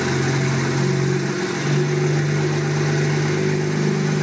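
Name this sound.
car engine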